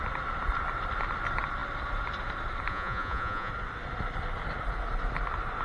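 Wind rushing over the microphone and road noise from an electric scooter riding at speed on pavement, with a steady high whine and light clicks and rattles from bumps.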